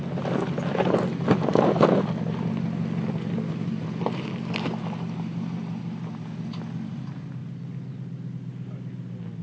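Porsche Cayenne S's 3.6-litre twin-turbo V6 running steadily as the SUV crawls over loose gravel, its tyres crunching and crackling on the stones, loudest about one and a half seconds in.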